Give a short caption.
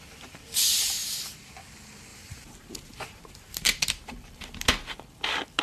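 Carbonated soda fizzing: a steady crackling hiss of bursting bubbles, dotted with small clicks.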